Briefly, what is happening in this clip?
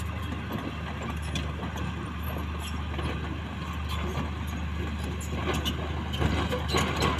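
Komatsu D31P bulldozer's diesel engine running steadily under load as the crawler climbs onto a self-loader truck's tilted bed, with sharp metallic clanks from its steel tracks.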